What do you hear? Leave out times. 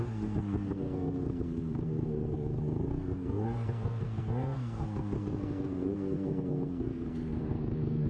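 Mountain snowmobile's two-stroke engine revving in repeated short throttle bursts while riding downhill through snow.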